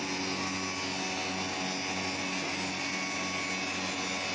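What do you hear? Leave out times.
Finger-jointing machinery running steadily: a constant motor hum under the rushing noise of the dust-extraction hoses.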